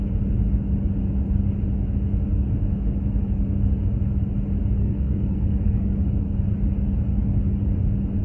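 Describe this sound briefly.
Container ship under way: a steady low rumble with a constant hum from its engine machinery.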